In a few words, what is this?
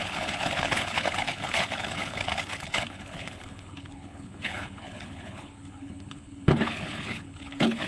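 concrete pour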